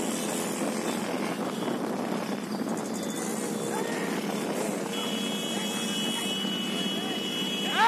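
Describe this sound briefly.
Several motorcycles running together at steady riding speed, their engines a continuous hum, with people's voices over them.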